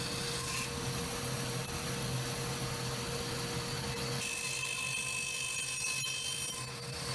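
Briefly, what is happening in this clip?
Band saw running steadily and cutting a block of black walnut.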